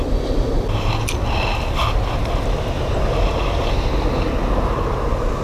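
Wind buffeting the microphone as a steady low rumble, with a few faint clicks and rustles and one sharper click about a second in.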